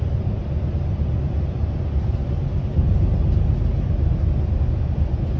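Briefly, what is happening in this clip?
Steady low rumble of a ČD railjet Siemens Viaggio Comfort passenger coach running along the line, heard from inside the coach.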